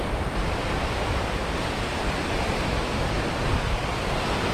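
Ocean surf breaking on a sandy beach, a steady wash of noise, with wind rumbling on the microphone.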